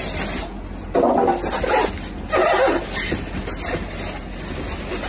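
Cardboard box and packing rubbing and scraping as a boxed speaker is pulled out, with two louder scrapes about one and two and a half seconds in.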